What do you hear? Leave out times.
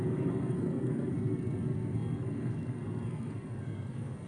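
Road and tyre noise with engine drone inside a moving MG ZS's cabin.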